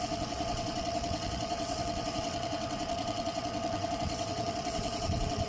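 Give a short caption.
An air-fed paint spray gun hissing over the steady drone of a running motor, the hiss cutting out briefly a few times as the trigger is released, with a few sharp knocks.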